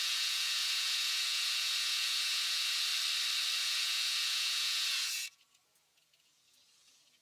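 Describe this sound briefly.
Machine tool spindle running at a steady speed while drilling a through hole in a small metal part, a steady motor whine with hiss.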